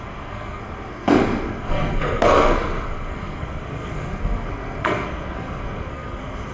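Sharp smacks of a fastpitch softball hitting a leather catcher's mitt. A cluster of hits comes between about one and two and a half seconds in, the last of them the loudest, and one more follows near five seconds. Each rings briefly in the enclosed batting cage.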